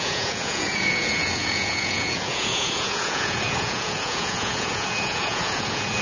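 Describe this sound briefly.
Small handheld rotary tool spinning a wire brush wheel against the toothed steel blade of an electric animal hair clipper, scrubbing it clean. A steady whirr, with a higher whine that comes and goes several times.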